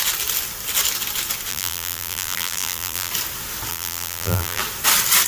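Plastic cooking bag of pearl barley crinkling as the grain is shaken out into a frying pan of fried onion and carrot, with a faint sizzle under it; the crinkling is loudest about four and a half seconds in.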